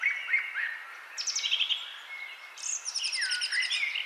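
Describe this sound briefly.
Birds chirping and singing in the background: bursts of short high chirps and quick trills, with a few brief lulls.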